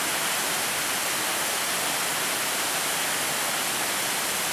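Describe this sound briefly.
Mountain stream cascading over rocks: a steady rush of water.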